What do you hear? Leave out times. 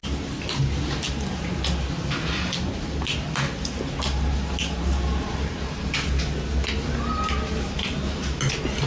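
Scattered light clicks and clinks of dishes and eating utensils during a meal.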